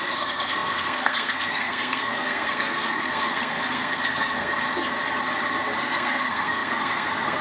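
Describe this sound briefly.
Mantis shrimp deep-frying in a wok of hot oil.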